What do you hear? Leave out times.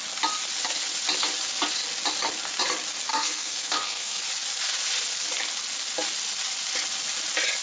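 Fried rice sizzling in a steel wok as a metal spatula stir-fries it, with frequent irregular clinks and scrapes of the spatula against the pan.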